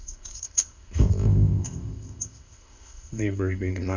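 Small clicks and handling rubs of a metal and plastic Arca-Swiss style camera clamp being turned over and fitted by hand. Near the end a man's voice comes in.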